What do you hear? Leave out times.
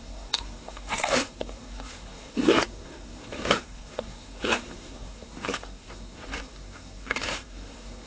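Cucumber being bitten and chewed close to the microphone.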